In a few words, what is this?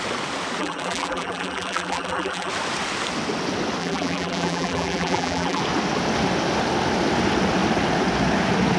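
stream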